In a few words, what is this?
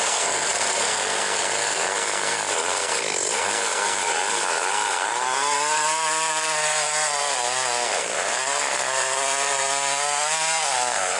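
chainsaw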